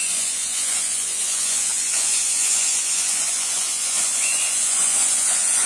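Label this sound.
fountain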